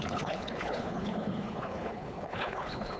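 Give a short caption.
Water sloshing and trickling, with scattered light clicks and knocks.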